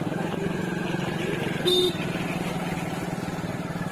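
Motorcycle engine running steadily while riding, with one short horn beep about two seconds in.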